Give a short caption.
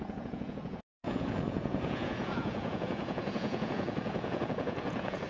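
Boeing CH-47 Chinook tandem-rotor helicopter flying past, its twin rotors beating in a rapid, steady thudding pulse.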